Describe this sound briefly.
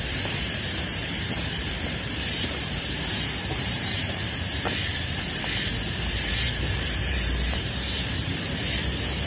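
Steady high-pitched insect chorus from the trees.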